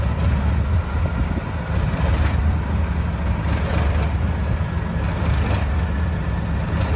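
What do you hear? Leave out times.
British Rail Class 37 diesel-electric locomotive running at idle.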